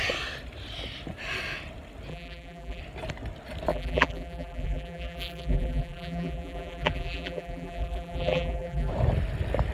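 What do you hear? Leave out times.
Wind buffeting a hand-held phone's microphone during a bicycle ride, a gusty low rumble, with scattered small clicks and knocks from handling the phone and the moving bike.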